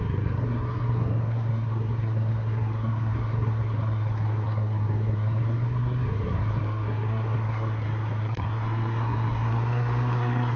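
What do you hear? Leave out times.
Quad bike (ATV) engine running steadily under way, a constant low drone whose pitch rises a little a couple of times.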